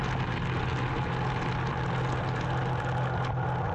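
CNC mill cutting titanium with an 8-flute Kennametal HARVI IV end mill under flood coolant: a steady low machine hum and the hiss of coolant spray. The cut itself is barely heard, the sign of a smooth, stable cut at a 10% radial step-over and 250 surface feet per minute.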